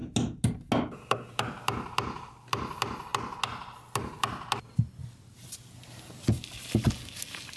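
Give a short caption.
Hammer driving metal cable staples over NM electrical cable into wooden attic framing.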